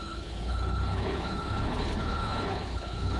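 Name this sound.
forklift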